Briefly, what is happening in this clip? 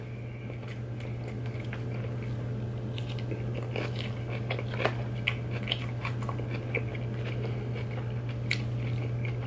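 Close-up chewing and crunching of salad greens and vegetables, with sharp crisp bites scattered throughout, over a steady low hum.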